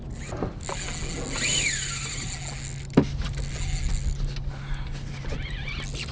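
A spinning reel being worked against a strong fish on the line, with a mechanical whir and a sharp click about three seconds in, over a steady low hum.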